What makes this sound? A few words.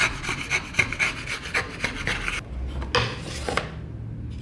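wood chisel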